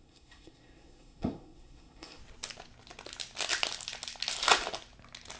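Plastic wrapper of a 1991-92 Skybox basketball card pack being torn open and crinkled, a run of crackling from about two seconds in until near the end, after a single thump about a second in.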